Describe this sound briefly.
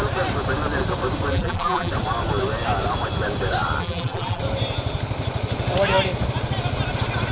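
A motor vehicle's engine running steadily throughout, with indistinct voices over it.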